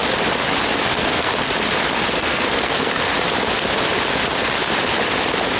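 Heavy rain pouring down: a loud, steady, dense hiss of countless drops.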